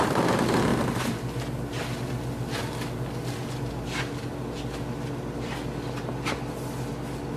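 A short rustle of fabric at the start, then slow, soft footsteps on a floor, one every second or so, over a steady low room hum.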